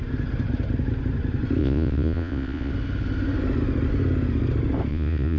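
KTM 1090 Adventure's V-twin engine running steadily on a dirt trail, with a couple of sharp clicks, one just after the start and one near the end.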